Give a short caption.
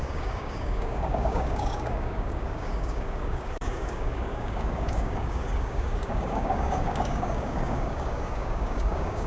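City street traffic: a steady rumble of passing cars, trucks and buses.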